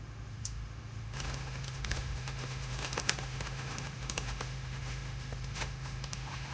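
Plastic bag of shredded cheddar crinkling and crackling as it is handled and tipped into a glass bowl, with a steady low hum underneath.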